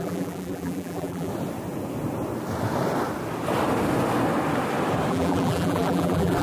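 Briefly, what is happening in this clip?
Small ocean waves breaking and washing up a sandy beach. The surf swells and fades.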